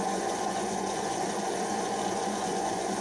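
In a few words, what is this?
washing machine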